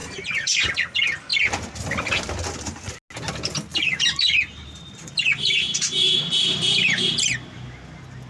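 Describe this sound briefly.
Budgerigars chirping and chattering in quick runs of high notes.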